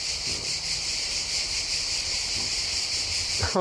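Cicadas singing in a steady chorus: a continuous high-pitched buzz with a fast flutter.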